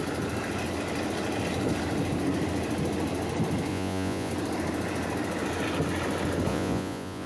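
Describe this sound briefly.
Passenger train running, heard from inside an open-windowed carriage: the steady noise of wheels on the rails and the carriage rattling, over a constant low hum.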